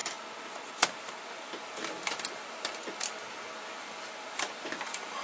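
Scattered light clicks and knocks of hard plastic computer gear being handled on a desk as a flat-screen monitor is adjusted on its stand, with one sharper click about half a second in.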